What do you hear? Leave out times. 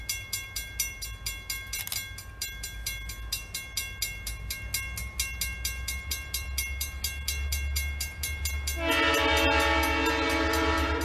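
Diesel locomotive horn sounding for a grade crossing.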